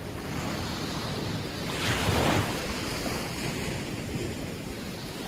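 Small waves breaking and washing up a sandy shore, with one louder wash about one and a half seconds in.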